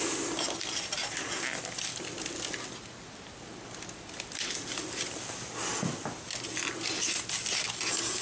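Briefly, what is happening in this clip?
Thin black plastic seedling pots and trays being handled, with irregular crinkling, crackling and sharp clicks.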